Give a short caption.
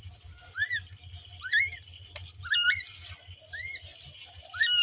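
Newborn kittens mewing.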